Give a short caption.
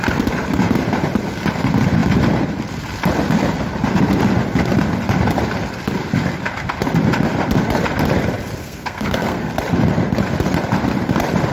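A fireworks stockpile going off inside a burning building: a dense, unbroken barrage of firecracker pops and bangs, with no let-up.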